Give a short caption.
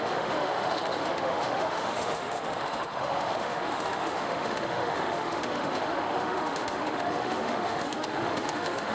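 G scale model freight cars rolling past on the track: a steady rumble of wheels on the rails.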